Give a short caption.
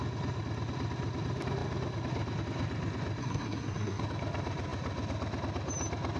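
2008 Harley-Davidson Night Train's Twin Cam 96B V-twin running steadily at low revs.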